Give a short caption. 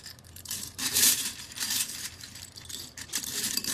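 Hands rummaging through loose plastic LEGO bricks in a bowl.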